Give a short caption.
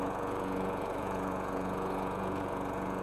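Walk-behind push mower's small single-cylinder gasoline engine running steadily while cutting grass.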